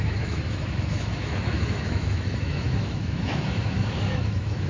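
Several ATV (quad bike) engines running as the quads drive past in a line over snow, a steady low engine drone.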